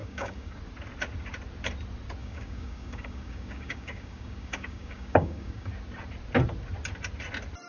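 Light metal clicks and clinks from a 1973 Chevrolet Camaro's hood latch assembly as its spring and catch are worked into place by hand, with two louder knocks past the middle. A low steady hum runs underneath.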